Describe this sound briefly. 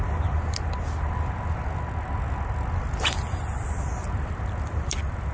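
Steady low outdoor rumble, with a few sharp clicks.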